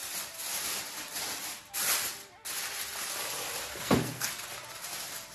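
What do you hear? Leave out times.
Aluminium foil crinkling and rustling as hands crimp it around the edges of a baking tray, with a few sharper crackles.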